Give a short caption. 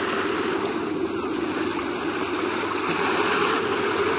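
Sea waves washing onto a sandy shore: a steady rush of surf.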